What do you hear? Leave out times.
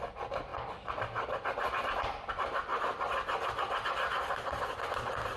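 Colored pencil scribbling fast back and forth on paper, shading in a drawing, in three long spells with short pauses between.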